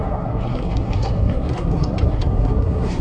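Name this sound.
shotgun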